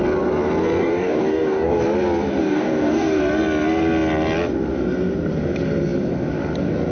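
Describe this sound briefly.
Engines of 500 cc kart cross buggies racing on a dirt track, their pitch rising and falling continually as they rev through the corners.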